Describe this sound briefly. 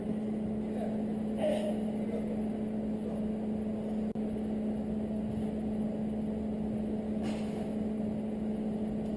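Steady hum with a constant low tone throughout, and a few sharp knocks of a football being struck during play.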